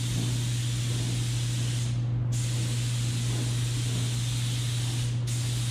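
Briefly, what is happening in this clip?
Gravity-feed paint spray gun spraying build primer, a steady hiss of air and atomised primer.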